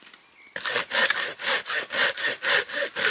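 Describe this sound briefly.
Hand saw cutting dry dead wood in bursts of quick back-and-forth strokes.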